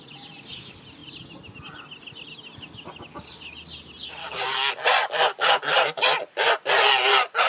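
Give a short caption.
A Peacock goat bleating.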